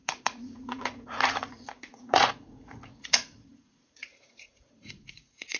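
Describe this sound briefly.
Small hard-plastic toy pieces being handled and set down: sharp plastic clicks and taps with rustling between, in two spells of handling.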